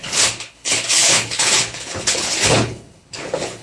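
Power tools being handled and packed into a woven plastic shopping bag: hard tool bodies knocking against each other and the bag rustling, in irregular bursts, with the loudest knock near three seconds in.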